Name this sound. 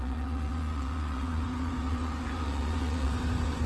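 truck engine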